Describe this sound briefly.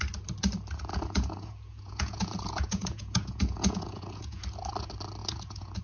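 Fingers typing on a computer keyboard, a quick irregular patter of key clicks, over a domestic cat's steady low purr that swells at regular intervals.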